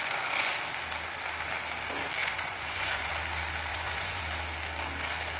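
Slices of rolled colocasia-leaf pakode sizzling as they shallow-fry in mustard oil in a kadhai. A fork is turning them over, giving a few light clicks, and a steady low hum joins about a second in.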